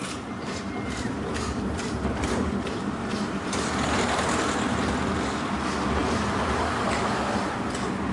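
Horse-drawn tram rolling along its street track: a steady rumble from the wheels on the rails, with sharp clicks and knocks scattered through it. It gets louder about four seconds in.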